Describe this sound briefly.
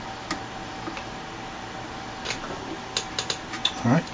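Scattered light clicks and taps as small rubber grommets are pressed by hand into holes in a vintage Vespa's steel body panel, over a faint steady hum.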